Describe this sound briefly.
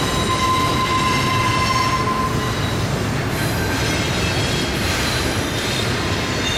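Train wheels squealing on the rails over the rumble of a train rolling past.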